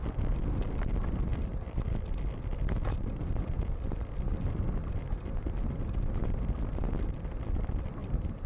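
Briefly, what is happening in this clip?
Steady wind rumble buffeting the microphone of a bicycle-mounted camera, mixed with tyre and road noise as the mountain bike rolls along a paved road.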